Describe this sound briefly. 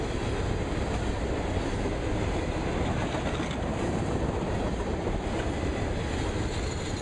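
Loaded coal hopper cars of a freight train rolling past, with a steady rumble and clatter of steel wheels on the rails.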